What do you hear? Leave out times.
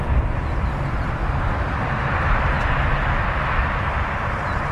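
ShinMaywa US-2 amphibian's four Rolls-Royce AE 2100J turboprops running on the ground, a loud, steady engine and propeller noise.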